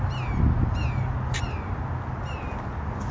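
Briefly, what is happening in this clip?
A bird calling.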